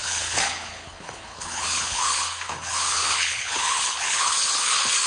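WLtoys 124019 1/12-scale electric RC buggy driving on a concrete floor: its motor whines up and down with the throttle and its tyres scrub. There are a few sharp knocks, the loudest about half a second in, from the buggy landing and bumping, plus a low hum through the first half.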